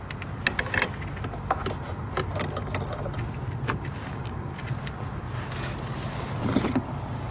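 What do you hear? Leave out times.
Scattered light clicks and handling rustle of plastic-insulated crimp connectors being worked together by hand: a male spade connector pushed into the female connector on a fuse-tap lead.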